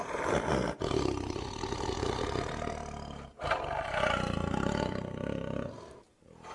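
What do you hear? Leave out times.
Tiger roaring and growling, a run of long, throaty calls one after another with short breaks between them.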